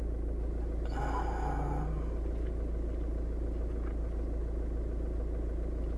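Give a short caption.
Skoda Octavia Mk2's engine idling, heard from inside the cabin as a steady low rumble.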